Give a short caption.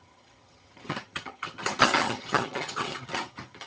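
Small plastic toy tea set pieces clicking and clattering together as they are dropped into a clear plastic teapot-shaped holder.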